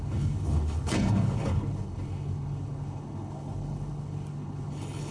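Marking out on a galvanized sheet-metal toolbox lid: a knock about half a second in as a steel rule is set down on the metal, then a marker pen scratching across the metal near the end, over a low steady hum.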